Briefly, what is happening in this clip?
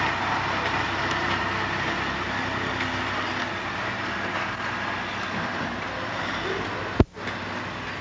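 Outdoor construction-site sound: machinery running steadily.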